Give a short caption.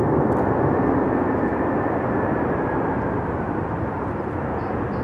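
Airbus A330 jet engines roaring as the airliner rolls down the runway after landing.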